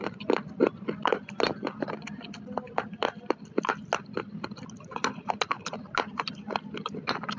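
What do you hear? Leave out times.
Close-miked crunching of clay pot chunks being bitten and chewed.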